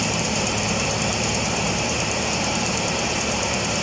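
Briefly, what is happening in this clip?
Steady hum of a running machine: a low drone with a faint high whine over it.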